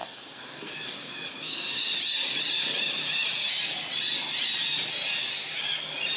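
Many birds chirping together in forest, a dense run of short high chirps that swells up about half a second in and carries on.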